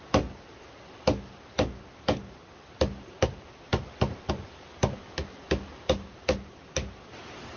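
A knife chopping on a chopping board: about seventeen heavy chops at roughly two a second, unevenly spaced, stopping about six and a half seconds in.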